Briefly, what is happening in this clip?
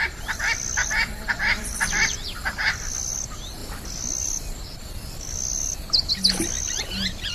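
Looped nature ambience.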